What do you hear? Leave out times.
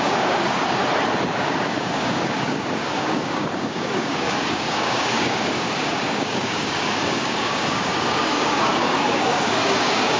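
Convoy of vehicles driving past with steady road noise.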